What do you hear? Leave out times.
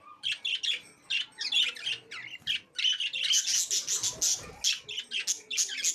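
Caged budgerigars chattering and warbling, a fast, dense stream of high chirps with only a few short breaks.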